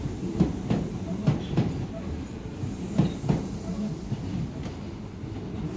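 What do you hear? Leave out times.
Osaka Metro Midosuji Line subway train pulling out of the station, its wheels clattering rapidly over the rail joints above a steady rumble.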